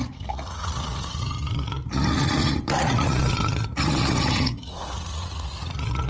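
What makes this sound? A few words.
roar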